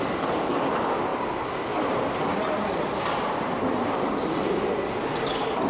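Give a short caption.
Several electric radio-controlled racing cars lapping a carpet track, their motors whining, with the pitch rising and falling as they accelerate and brake. An occasional short knock is heard.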